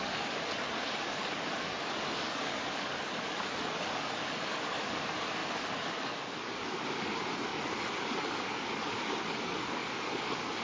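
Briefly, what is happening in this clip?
Mountain stream rushing over rocks: a steady wash of water noise, shifting slightly in tone a couple of times.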